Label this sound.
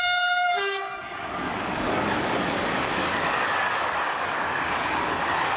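freight train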